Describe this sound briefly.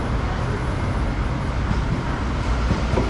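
Electric commuter train moving at a station platform over steady road traffic noise.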